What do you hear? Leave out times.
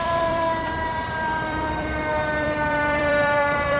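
Fire engine's mechanical siren winding down: one long wail falling slowly and steadily in pitch, over the rumble of the truck's engine, with a few short hisses.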